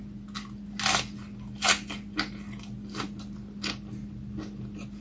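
Bites and chewing of a crisp lettuce wrap: a few sharp crunches, the loudest about two seconds in, over a steady low hum.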